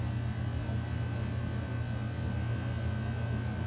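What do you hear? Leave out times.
A steady low electrical hum with a few faint, thin high tones above it, unchanging throughout.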